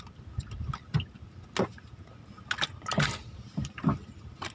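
Scattered knocks and clicks of handling aboard a small wooden boat, the sharpest click about two seconds in and a duller knock a little after three seconds.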